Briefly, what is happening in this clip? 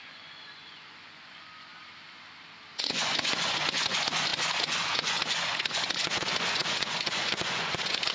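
Display fireworks firing in a dense, continuous barrage of rapid crackling reports.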